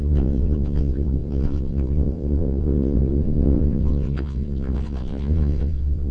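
Wind buffeting the microphone as a loud, low rumble, with a few faint splashes of water at the kayak's side.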